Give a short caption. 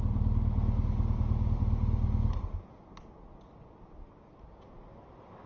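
Motorcycle engine running steadily at low revs.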